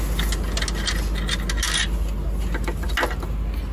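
Light metallic clinks and scrapes as the No. 3 main bearing cap of a Hino J08C diesel engine is worked loose by hand and tool, with one sharper clink about three seconds in, over a low steady hum.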